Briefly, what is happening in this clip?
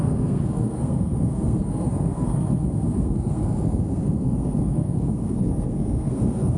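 Wind buffeting the microphone and road noise inside an open-topped Jeep on the move, a steady low rumble.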